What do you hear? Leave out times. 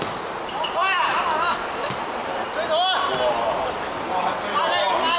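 Footballers shouting calls across the pitch.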